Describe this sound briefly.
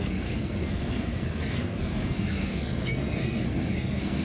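Freight train of covered hopper cars rolling past at close range: a steady low rumble of wheels on rail, with short high-pitched wheel screeches coming and going.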